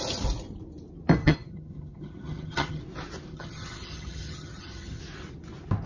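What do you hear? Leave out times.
Paper towel wiping a wooden cutting board, a soft steady rubbing, set between a few knocks on the board.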